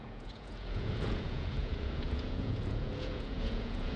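Steady road and engine rumble inside a moving police patrol car's cabin, getting a little louder about a second in.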